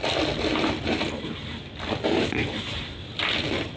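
Pieces of gym chalk crushed and crumbled in a bare hand, a run of dry crunches with a sharper one about two and a half seconds in.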